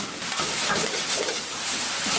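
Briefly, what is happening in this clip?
Eggplant and onion sizzling as they are stir-fried in a wok over a gas flame, a metal ladle clacking and scraping against the pan.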